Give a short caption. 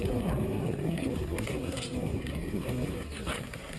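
Mountain bike rolling over a rocky dirt trail: wind rumbling on the camera's microphone over the rattle and crunch of tyres on gravel, with frequent sharp clicks and knocks as the bike hits stones.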